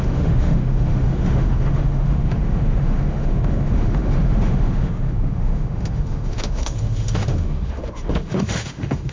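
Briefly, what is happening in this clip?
Pickup truck engine droning steadily at low speed, heard from inside the cab, with scattered small rattles and clicks.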